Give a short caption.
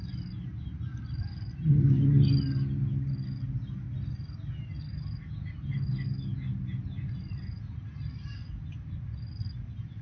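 Insects chirping steadily in outdoor vegetation.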